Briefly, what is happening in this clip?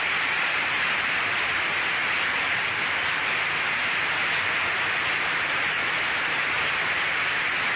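Delegates in the assembly hall applauding steadily after the speech, heard on an old film soundtrack as an even, hiss-like wash of clapping.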